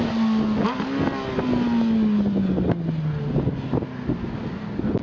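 Suzuki GSR 600 with a custom exhaust passing at speed, its inline-four engine note falling steadily in pitch as it goes by and pulls away.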